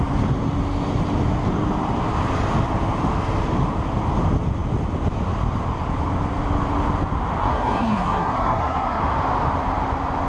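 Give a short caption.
Steady wind and road rush on a motorcycle-mounted camera riding through motorway traffic, with a faint engine note drifting slowly up and down in pitch.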